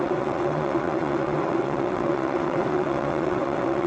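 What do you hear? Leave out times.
Cabin noise inside a Boeing 737-800 airliner in flight: the steady rush of air past the fuselage with the even hum of its CFM56 turbofan engines, a few fixed low tones over the rushing noise.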